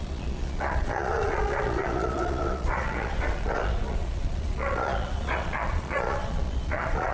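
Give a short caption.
A dog barking over and over, with short pauses between barks.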